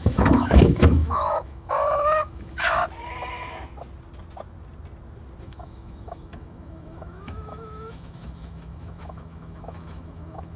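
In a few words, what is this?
chicken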